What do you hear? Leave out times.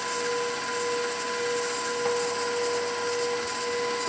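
KitchenAid Professional 550 HD stand mixer running steadily with its wire whisk, beating flour into a thick batter in a steel bowl: an even motor whine.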